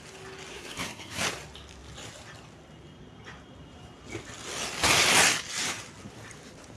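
Steel ladle stirring okra and mutton curry in a pressure cooker: wet sloshing of the thick masala with short knocks and scrapes of the ladle against the pot, and a louder noisy scrape lasting about a second some four and a half seconds in.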